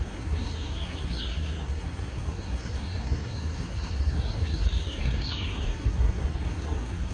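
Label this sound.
bird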